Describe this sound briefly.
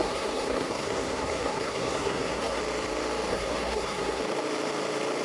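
An electric drill driving a plastic reciprocating saw attachment whose blade is cutting through a thick wooden plank: a steady motor whine over the rasp of the blade.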